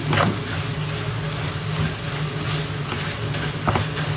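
Spatula stirring spice powder into lemon pieces in an oiled pan, with a few sharp scrapes against the pan about half a second in, near four seconds and at the end, over a steady low hum.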